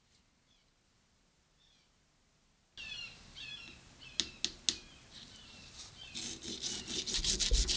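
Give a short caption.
Hand work on a rusty cast-iron vise.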